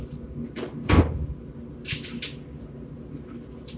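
A soft knock about a second in, then two short scraping hisses a second later, over a faint steady hum.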